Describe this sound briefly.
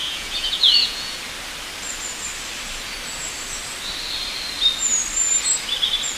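Birds chirping and twittering, faint: a scattered string of short, high calls and quick sliding notes over a low background hiss.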